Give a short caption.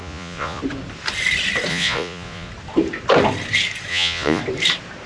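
Water splashing and sloshing in irregular short bursts.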